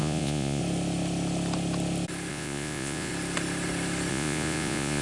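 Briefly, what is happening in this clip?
A small engine running steadily at a constant speed, giving an even drone.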